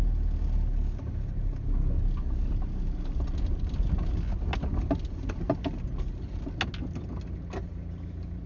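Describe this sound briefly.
A van driving on beach sand, heard from inside the cab: a steady engine and a low road rumble, with scattered clicks and rattles from the cab.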